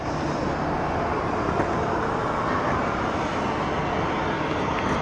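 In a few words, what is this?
aircraft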